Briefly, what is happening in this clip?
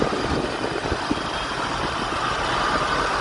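Forestry fire truck's engine running steadily at idle close by, with a few light knocks.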